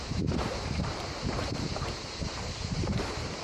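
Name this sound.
footsteps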